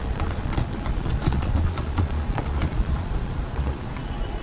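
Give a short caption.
Typing on a computer keyboard.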